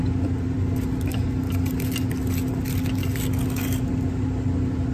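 Light crackles and small ticks of a crunchy taco shell being handled and lifted from its holder, over a steady low hum. The crackling stops about four seconds in.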